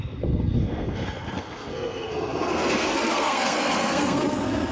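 F-35A Lightning II's Pratt & Whitney F135 afterburning turbofan making a close, loud pass in a tight turn. The jet rumble swells to a peak about three to four seconds in, and a high whine slides slowly down in pitch as it goes by.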